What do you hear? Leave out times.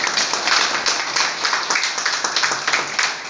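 A room full of people applauding: many hands clapping at once in a dense, steady patter.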